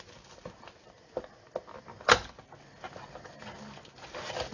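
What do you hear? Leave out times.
Hands opening sealed cardboard boxes of baseball cards: wrapping tearing and crinkling, with scattered clicks and taps of cardboard being handled.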